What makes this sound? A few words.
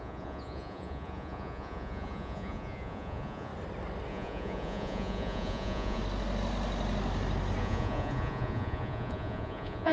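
diesel locomotive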